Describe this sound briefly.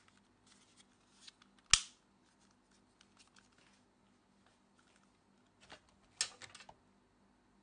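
Plastic snap-fit clips of a PS5 DualSense controller's back shell clicking into place as the cover is pressed on.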